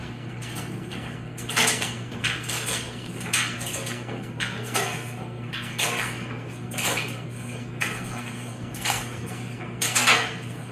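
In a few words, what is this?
sponge filter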